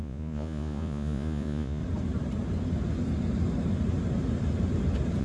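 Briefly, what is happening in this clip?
Steady low drone of a jet airliner's cabin in flight: engine and airflow noise.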